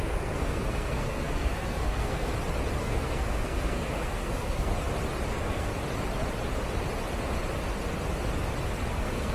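Swollen Ruiru River rushing in flood, its muddy water pouring over rocks in a steady, even roar.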